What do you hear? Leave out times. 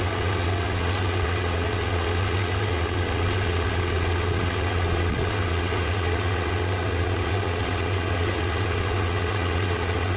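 A mobile crane's diesel engine running steadily at a constant speed, a low, even drone that does not change.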